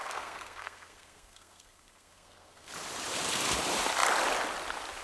芙蓉澳, Nangan Township - Small beach
Small beach, Small pier, Birds singing, Sound of the waves
Zoom H6+ Rode NT4